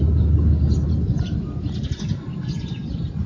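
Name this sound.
bird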